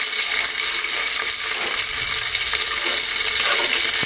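Fenugreek seeds and a red akabare chili sizzling in smoking-hot mustard oil in a pressure cooker: a steady sizzle with small crackles, the spice-tempering stage before the onions go in.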